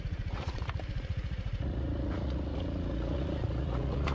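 Motor scooter engine pulsing at low revs. About two seconds in the throttle is opened and it runs at high, steady revs under load on a steep, rocky climb, with a few knocks and clatters.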